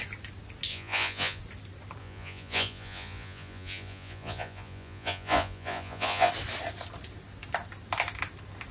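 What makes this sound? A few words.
slime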